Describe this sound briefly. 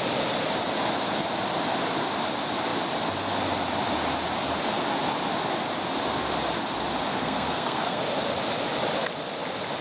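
Steady loud rush of river water coming down at a spillway, an even wash of noise throughout.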